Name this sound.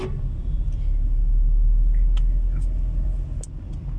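car interior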